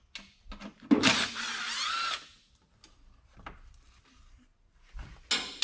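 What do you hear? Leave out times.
Cordless power tool on a long extension spinning out the underbody panel's fasteners in short runs.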